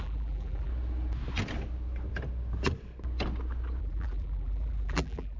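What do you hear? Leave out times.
Lorry's diesel engine idling with a steady low hum. Over it come several sharp metallic clicks and clunks as the trailer's rear door latches and catches are worked.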